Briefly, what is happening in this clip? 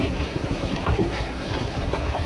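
Wind buffeting the microphone: a steady rush with a deep low rumble and no clear tones.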